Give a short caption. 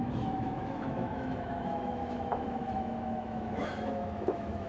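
JR East 209 series electric train's MT68 traction motors whining under braking, the whine falling slowly in pitch as the train slows into the station, over a steady running rumble with occasional sharp clicks from the wheels on the rails.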